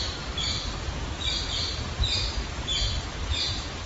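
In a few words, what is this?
bird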